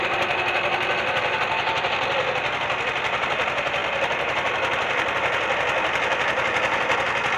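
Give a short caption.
Motorboat's diesel engine running steadily at cruising speed.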